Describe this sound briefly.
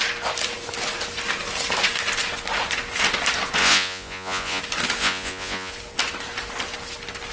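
Five-week-old pointer puppies scampering about on loose paper sheets over a hard floor: the scrabble and patter of small paws and claws with paper crinkling and rustling, in irregular flurries. A steady faint hum runs underneath.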